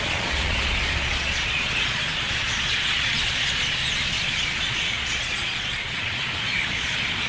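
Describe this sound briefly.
Dawn chorus of a large flock of mynas at their roost trees, many birds calling at once in a dense, unbroken chatter.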